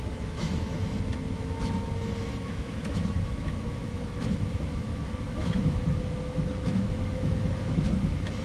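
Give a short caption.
Osaka Monorail 2000 series straddle-type monorail train running.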